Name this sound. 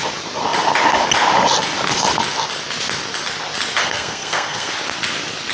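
ping-pong ball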